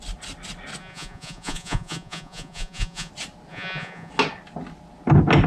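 A small brush scrubbing metal chips off a steel lathe tool holder in quick short strokes, about six a second. Near the end come a few sharp metal clicks and knocks as the holder is handled and set on the lathe's tool post.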